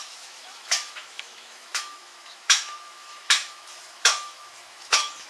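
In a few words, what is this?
food preparation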